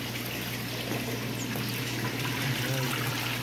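A hand net scooping small tilapia out of a water tank: water splashing and trickling off the mesh, with a steady low hum underneath.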